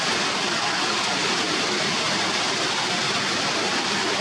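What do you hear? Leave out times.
Steady outdoor background hiss in a forest, with a few faint, short high chirps here and there.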